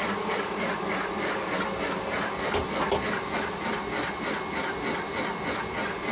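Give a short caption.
Electric honey extractor running: a steady motor hum with an even pulsing from the spinning drum, and a couple of short knocks.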